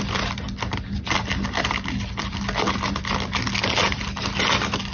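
Thin spray-dyed tissue paper being torn by hand, a string of short, irregular rips and crinkles that grow louder and more frequent near the end.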